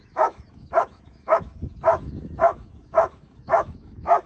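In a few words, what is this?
dog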